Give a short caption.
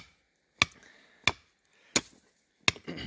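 Hand hammer pounding a survey corner stake into rocky ground.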